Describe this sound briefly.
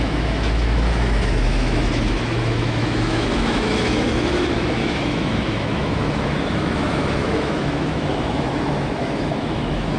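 Steady city street traffic noise heard while walking along a sidewalk.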